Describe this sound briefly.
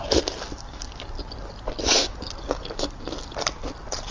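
A person biting and chewing food close to the microphone, with many crisp crunches and small clicks.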